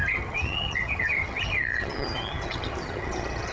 Głowackiego, Gorzów Wielkopolski, Polska - Old cementary.
Looking for ghosts on the old cementary.